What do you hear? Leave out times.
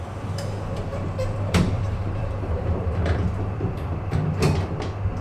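A steady low hum with a dozen or so scattered clicks and knocks at irregular intervals.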